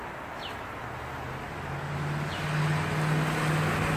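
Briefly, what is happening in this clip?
A motor vehicle passing on the street.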